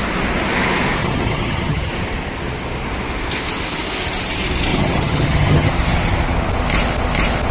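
Wind buffeting the microphone, then a BMX bike landing a drop from a concrete ledge onto paving: a low thud about five and a half seconds in, followed by three sharp clacks over the next two seconds. The landing is on an underinflated front tyre.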